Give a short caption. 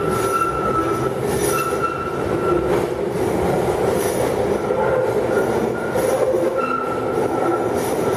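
London Underground 1972 Stock tube train in the platform tunnel, a steady rumble that grows as it pulls out.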